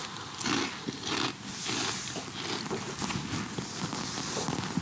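Potato chips being crunched while eating, as irregular crackly crunches with a sharp click near the end.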